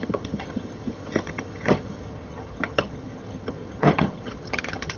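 Utility knife working at the plastic packing strap on a cardboard box: small scattered clicks, with two sharp snaps about one and a half and four seconds in, then a quick run of faint ticks.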